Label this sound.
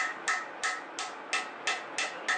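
hammer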